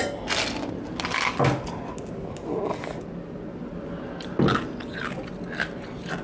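Kitchen handling sounds as tea is strained from a saucepan through a mesh strainer into a ceramic mug: short rustles and clinks, then one sharp knock about four and a half seconds in as the mug is set down on the counter.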